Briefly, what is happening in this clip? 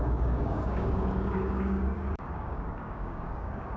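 Road traffic at a city bus stop: diesel city buses and cars running and passing close by as a steady low rumble.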